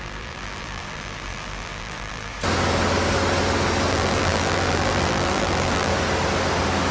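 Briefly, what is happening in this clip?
Bucket truck's engine running steadily to power the boom, with no voices.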